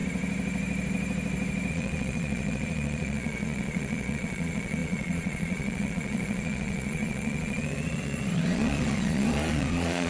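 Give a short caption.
Honda ST1100 Pan European's V4 engine running on its stand.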